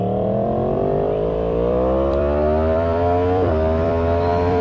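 Yamaha MT-10's crossplane inline-four engine accelerating, its pitch climbing steadily. About three and a half seconds in there is a short dip for an upshift, and then it climbs again more slowly.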